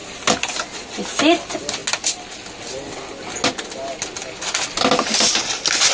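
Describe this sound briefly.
Paper flour bag and aluminium foil rustling and crinkling as the bag is handled and flour shaken out, with scattered light taps and clicks.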